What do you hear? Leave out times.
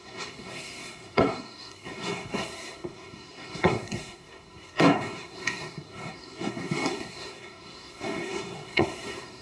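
Manti dough being kneaded by hand in a bowl: soft squishing and rubbing, broken by a few sharp knocks as the dough is pushed down against the bowl.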